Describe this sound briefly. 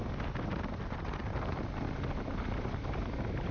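Steady wind rushing over a motorcycle-mounted camera's microphone while riding, with the KTM 1190 Adventure's V-twin engine running underneath.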